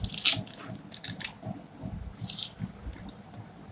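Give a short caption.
Crinkling and rustling of plastic and foil food packaging being handled on a table, with a few light clicks and taps.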